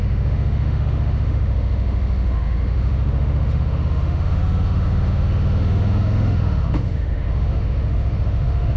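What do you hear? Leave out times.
Cruiser motorcycle engine pulling away and accelerating.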